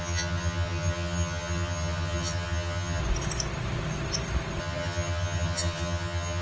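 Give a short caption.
Small, sharp metallic clicks and clinks, scattered and irregular, as the brass terminal screws and plastic parts of a 30-amp twist-lock plug are handled while wires are fitted into it. A steady low hum runs underneath.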